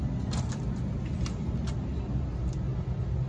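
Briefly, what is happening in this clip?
Supermarket aisle ambience: a steady low hum and rumble.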